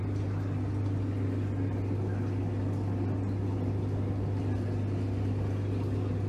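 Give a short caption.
Aquarium pumps and circulating water of a reef coral tank system running steadily: a constant low hum under an even wash of moving water.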